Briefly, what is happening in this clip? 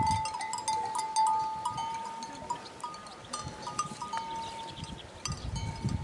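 Livestock bells on grazing cattle clinking and clanking irregularly.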